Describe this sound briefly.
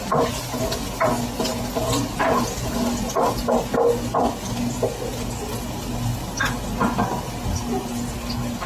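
Garlic and ginger sizzling in hot oil in a nonstick wok, while a spatula stirs them, tapping and scraping against the pan in quick irregular strokes.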